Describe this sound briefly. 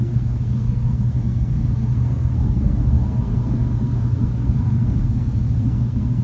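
A steady low hum with a rumble beneath it and a faint higher tone, unchanging throughout.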